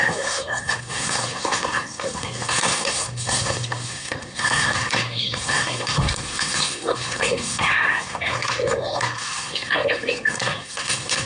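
A sheet of paper being folded by hand on a hard countertop: rustling and sliding, with scattered sharp taps and crackles as the creases are pressed flat.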